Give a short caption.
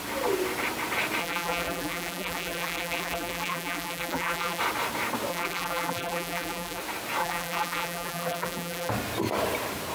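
Colouring strokes on paper.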